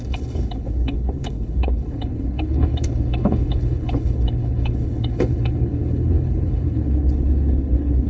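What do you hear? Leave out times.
Steady low rumble of a car in motion.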